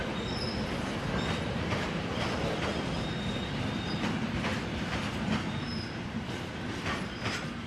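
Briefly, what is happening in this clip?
Container freight train wagons rolling past close by: a steady rumble and rattle of wheels on the rails, with high-pitched wheel squeals coming and going.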